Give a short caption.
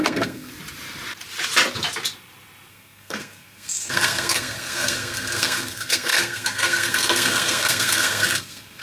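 Irregular clicks, knocks and rattles of cables, plugs and computer hardware being handled and unplugged.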